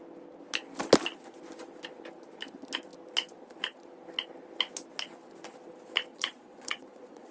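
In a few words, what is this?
clicks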